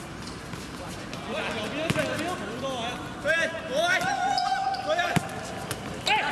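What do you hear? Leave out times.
Footballers shouting and calling to one another during play on a hard-surface pitch.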